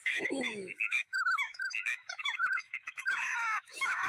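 A chorus of ducks calling: many quick, short calls that each drop in pitch, repeated rapidly, with a lower sliding call in the first second and a thicker burst of calling about three and a half seconds in.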